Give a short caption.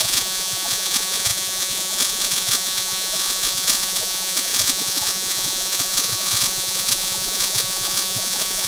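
Lynx EA bandsaw mill running along a log: a loud, steady hiss with a faint high whine underneath.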